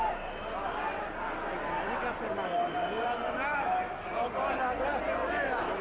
Sant Francesc, Valencia, Valencia, España - 1 de Mayo
1 de mayo
Valencia, Spain, 1 May 2015, 11:59